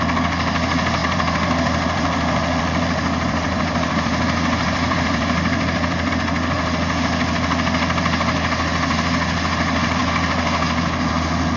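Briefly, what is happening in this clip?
Bell 206B-3 JetRanger III helicopter running on the ground with its rotor turning, a steady turbine-and-rotor sound from its Allison 250 turboshaft.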